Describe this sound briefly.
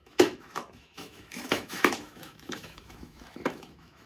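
A cardboard toy box being handled and struggled open: a few sharp knocks of the packaging.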